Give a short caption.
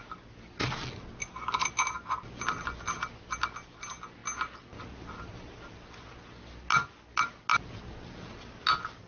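Small steel parts of a 1930 car horn's mechanism being fitted by hand into its housing: light metallic clicks and clinks.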